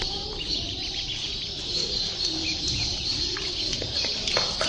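A group of ducklings peeping steadily in a high-pitched chorus.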